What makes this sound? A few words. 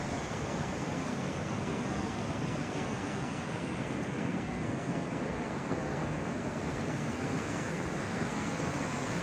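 river rapids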